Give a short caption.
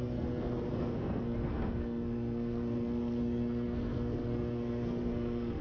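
Honda CBR600RR inline-four sport bike engine running at a steady cruising speed, heard from the rider's seat.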